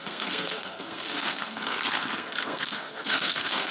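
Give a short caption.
Gift wrapping paper being torn and crumpled as a present is unwrapped: irregular rustling and crinkling.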